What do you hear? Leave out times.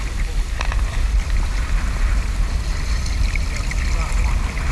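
Wind buffeting the microphone over rushing river water.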